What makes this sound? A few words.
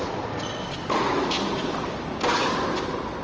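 tennis ball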